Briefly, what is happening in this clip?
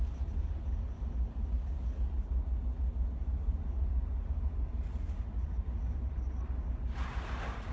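A ferry's engines give a steady, deep rumble during the crossing.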